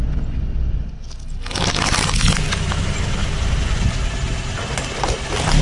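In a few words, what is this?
plastic crushing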